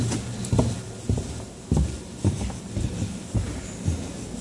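Footsteps of a person walking at an even pace, short low thuds about two a second.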